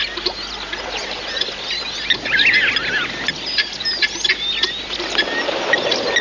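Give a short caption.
Blacksmith plovers (blacksmith lapwings) calling over and over in quick, sharp metallic notes, the alarm of nesting birds mobbing an intruding zebra.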